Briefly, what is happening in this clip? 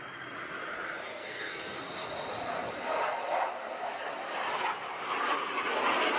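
Twin Pratt & Whitney F119 turbofans of an F-22 Raptor in a low display pass.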